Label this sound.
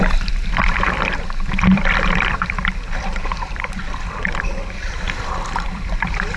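water splashing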